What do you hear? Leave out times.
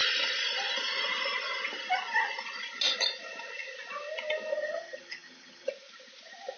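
Chopped onion and grated garlic sizzling as they sauté in vegetable oil in an aluminium pot, with a metal spoon clicking and scraping against the pan as it stirs.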